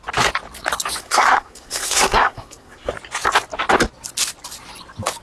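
Plastic cling wrap being pulled out and stretched by hand, crinkling in irregular bursts.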